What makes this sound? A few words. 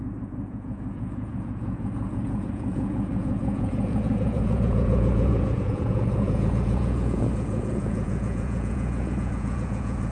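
truck engine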